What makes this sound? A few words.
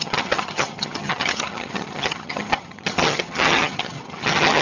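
paper bag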